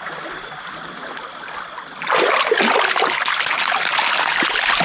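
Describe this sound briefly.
Small stream flowing steadily.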